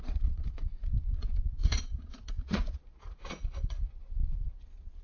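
Loose flat rocks and a metal ammo can knocking and scraping as they are shifted by hand to get the can out from under the rocks. A handful of sharp clacks, the loudest about two seconds in, over a steady low rumble.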